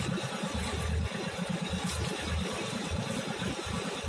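A small fishing boat's engine running with a low, uneven rumble, under a steady hiss of wind and water.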